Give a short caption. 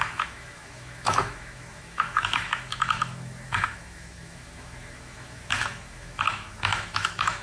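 Computer keyboard typing: short runs of quick keystrokes separated by brief pauses.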